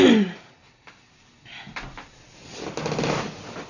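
A person moving into place and sitting down on a bed: rustling of clothes and bedding with some shifting and creaking. It opens with a brief loud sound falling in pitch.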